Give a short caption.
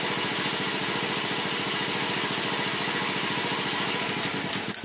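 Quincy 325 belt-driven air compressor running steadily, its pump pulsing with rapid, even strokes.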